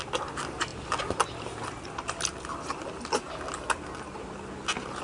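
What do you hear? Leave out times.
Two people eating fast, chewing roast pork and slurping rice vermicelli noodles, with frequent sharp clicks of chopsticks and mouth sounds. Several longer slurps stand out.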